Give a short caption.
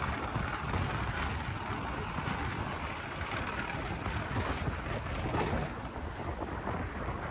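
Wind buffeting the microphone aboard a moving boat, a steady loud rumble over the rush of water from the boat's wake.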